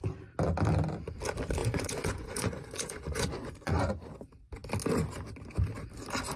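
Scissors slitting packing tape on a cardboard shipping box, with irregular scrapes, rustles and small knocks as the cardboard flaps are handled.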